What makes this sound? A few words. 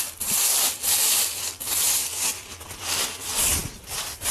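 plastic packaging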